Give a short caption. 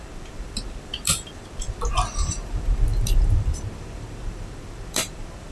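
Small clicks and taps of fingers and a small screwdriver working on an iPhone 6s display assembly, parts and tool touching the screen's metal frame. A few sharper taps stand out.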